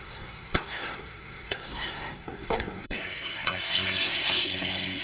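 Metal spatula stirring and scraping chicken and jackfruit curry in a metal wok over a steady frying sizzle, with a few sharp knocks of the spatula on the pan. The curry is being dry-fried after its water has cooked off. The sizzle gets brighter and louder about three seconds in.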